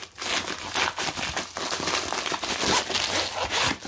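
Clear plastic packaging bag crinkling and rustling as it is opened by hand and a paper-wrapped rolled canvas is pulled out, a dense run of quick crackles.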